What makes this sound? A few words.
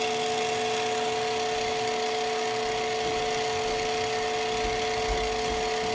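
reference tone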